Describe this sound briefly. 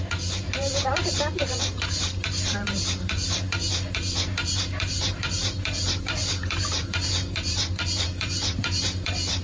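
Bucket milking machine at work.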